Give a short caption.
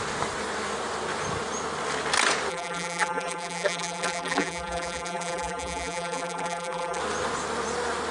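A honeybee colony humming steadily in an open hive.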